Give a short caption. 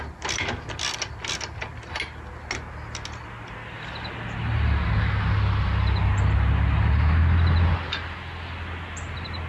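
Socket ratchet clicking in short quick runs as bolts are turned, with clinks of metal tools.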